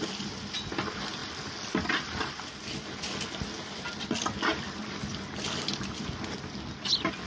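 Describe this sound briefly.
Pieces of bosraq dough frying in oil in a metal pot, stirred with a slotted metal spoon: scattered crackles, scrapes and clinks.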